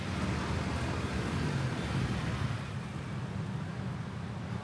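Steady road and traffic noise from riding through city streets, a low engine and tyre hum with wind rushing over the microphone.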